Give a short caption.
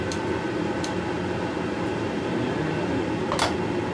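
Kitchen scissors snipping a chili a few times.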